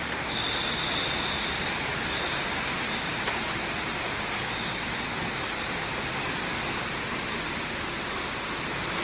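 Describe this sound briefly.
Fast-flowing floodwater rushing, a steady, unbroken noise of moving water.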